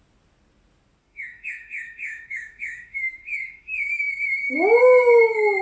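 Birdsong imitated by a person whistling: a run of short falling chirps, about three a second, then one long held whistle. About three-quarters of the way in, a voice joins with a long 'ooh' that rises and then falls.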